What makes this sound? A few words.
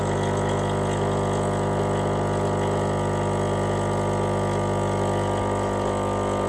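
espresso machine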